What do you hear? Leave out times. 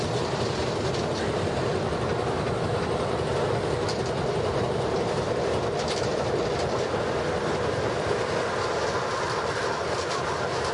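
Loud, steady running din in the cab of Swedish steam locomotive B3 No.130 under way, with the noise of the engine and of wheels on the rails filling the cab.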